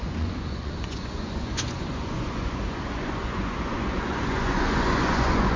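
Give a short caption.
Road traffic.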